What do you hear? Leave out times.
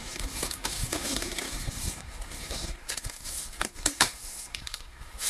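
A cardboard shipping box being opened: packing tape slit with a folding knife and the cardboard flaps and inserts handled, an irregular run of crackles, scrapes and clicks.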